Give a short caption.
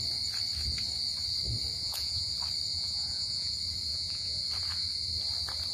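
Field crickets chirping all around in a steady, dense chorus.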